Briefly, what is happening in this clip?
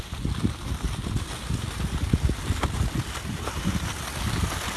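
Skis gliding and swishing on a groomed snow track, with irregular low thumps of wind and handling noise on the microphone.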